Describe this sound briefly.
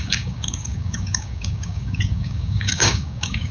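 Egyptian Mau cat crunching dry kibble out of a hand: a run of small crisp crunches and clicks.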